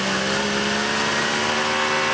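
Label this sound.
boat engine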